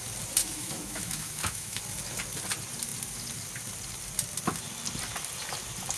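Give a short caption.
Mussels in their half-shells, topped with scallion oil, sizzling on a wire grill over a wood fire: a steady hiss with scattered sharp pops and crackles.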